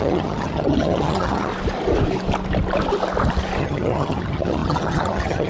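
Double-bladed kayak paddle strokes, the blades dipping and splashing in lake water, with water sloshing along the kayak's hull.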